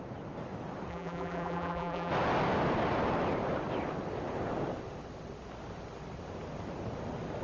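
Ocean surf on a beach: a wave breaks and washes in, swelling about one and a half seconds in and falling away a few seconds later, over a steady hiss of surf and wind.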